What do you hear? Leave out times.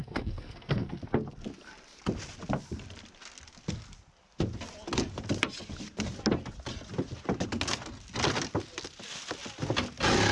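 Irregular knocks and clatter of debris being handled.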